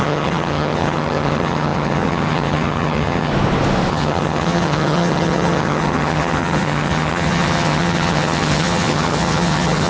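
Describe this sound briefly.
Surf washing onto a sandy beach, with a steady low hum underneath that wavers slightly in pitch.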